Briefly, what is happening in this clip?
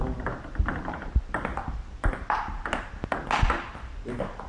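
Table tennis rally: the plastic ball clicks off the bats, one of them faced with a short-pimpled forehand rubber, and bounces on the table in quick, irregular succession. The play is pushes and attacking openings.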